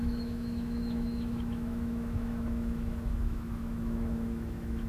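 A steady hum held at one pitch, with a few fainter overtones, over a low rumble of wind on the microphone.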